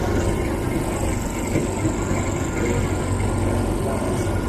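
Motorised sugarcane juice crusher running with a steady mechanical drone while its large wheel spins and juice flows from the rollers.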